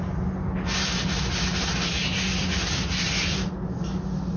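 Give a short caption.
Rapid back-and-forth hand rubbing across the fiberglass surface of a 1969 Corvette C3 hood, a scratchy hiss of quick strokes. It comes in spells.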